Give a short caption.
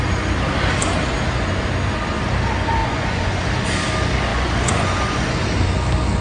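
Steady city traffic noise: a low rumble of vehicle engines and tyres, with brief faint high tones and a few sharp clicks.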